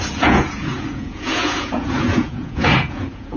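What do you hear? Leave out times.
A handful of short, sharp light knocks and clicks among soft rustling.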